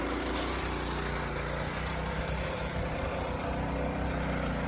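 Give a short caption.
Small engine of a tracked powered barrow loaded with rock, running steadily as the barrow is driven along.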